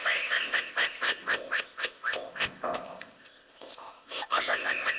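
High-pitched laughter in quick repeated bursts, in two bouts with a lull between them.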